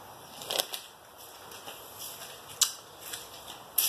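A few short clicks and rubs from a handheld phone being moved, over quiet room tone; the loudest comes about three-quarters of a second in and another near three seconds.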